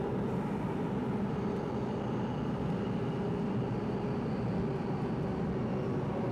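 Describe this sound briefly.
Steady loud rumble of an MRT train running through a tunnel, heard from inside the carriage, with a faint high whine above it.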